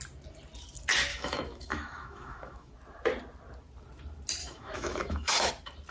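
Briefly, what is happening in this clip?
Crisp fried crab shell cracking and crunching as it is pulled apart by hand and chewed, in sharp irregular snaps with wet chewing between them.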